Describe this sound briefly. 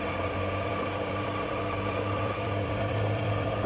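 Electric coffee grinder motor running with a steady hum.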